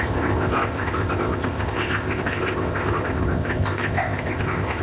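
RocwooD 180-litre 800 W electric cement mixer running empty: a steady motor hum under an uneven rattling clatter from the drum's drive cogs, with a couple of sharper clicks. The uploader puts the gear noise down to the cogs meshing poorly because of too many spacing washers behind the drum.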